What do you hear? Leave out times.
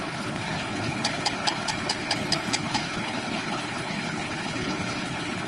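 Steady low background hum and hiss.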